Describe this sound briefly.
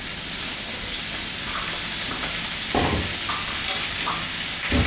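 Chicken and onions sizzling steadily in a frying wok, with a few short knocks and a sharp click as butternut squash chunks are handled and dropped into the pan.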